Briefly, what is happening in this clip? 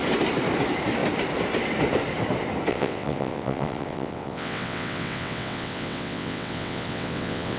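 EF64 electric locomotive hauling a long rake of unpowered 205-series commuter cars past on curved track: steady rumble of steel wheels on rail with clicks over rail joints and a few brief high squeals.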